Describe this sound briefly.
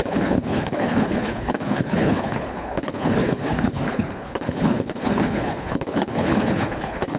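Absolute Fireworks 'Noisy Neighbours' compound barrage cake firing continuously after ignition.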